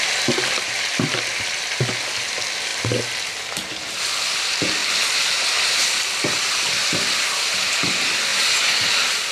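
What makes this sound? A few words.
frying food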